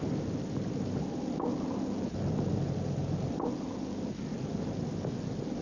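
Tennis ball struck by a racket three times, about two seconds apart, over a steady hiss.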